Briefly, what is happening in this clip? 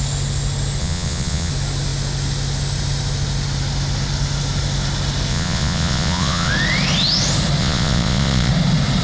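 A 5,800 lb modified pulling tractor's engine runs steadily at the line.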